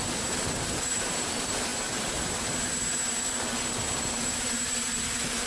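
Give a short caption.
Multirotor hexacopter's electric motors and propellers running steadily, a continuous whirring drone with a thin high whine held over it.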